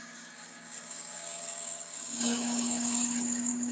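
Wood lathe running while a turning tool makes peel cuts into the spinning wooden blank: a steady motor hum with the hiss of the cut, which grows louder a little over two seconds in.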